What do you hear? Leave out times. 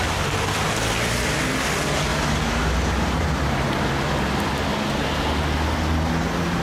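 Car driving on a road.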